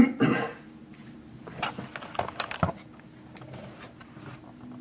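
Two short, throaty bursts from a person right at the start, then a scatter of light clicks and taps about two seconds in.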